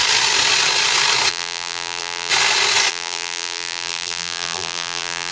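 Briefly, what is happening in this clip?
Electric chainsaw running and cutting into a dead peach tree's trunk, in long bursts of steady motor whine and cutting noise.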